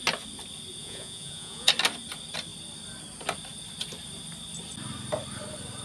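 A few scattered light metal clicks and taps, one of them a quick double click about two seconds in, from bolts and a socket wrench being handled while the radiator's mounting bolts are put in.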